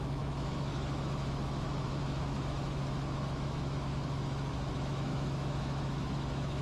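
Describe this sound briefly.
Helicopter in steady cruise heard from inside the cabin: a constant drone of engine and rotor with a strong, even low hum that does not change.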